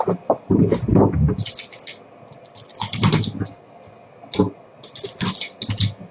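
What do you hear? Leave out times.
Hands handling a metal trading-card tin and the cardboard card case inside it: an irregular string of clicks, taps and short rustles.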